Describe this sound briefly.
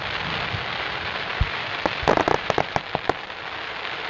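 Aerial fireworks crackling densely as crackle stars burst, with repeated clusters of sharp pops and bangs.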